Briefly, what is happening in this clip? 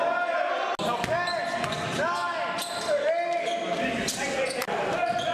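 Live basketball game in an echoing gymnasium: a basketball bouncing on the hardwood floor under constant voices of players and spectators.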